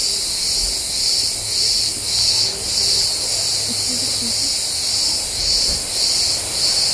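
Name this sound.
cricket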